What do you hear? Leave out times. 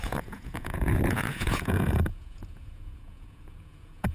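Outboard-powered catamaran fishing boat under way at sea: a steady low engine drone with water rushing along the hull, broken by several loud rushes of noise.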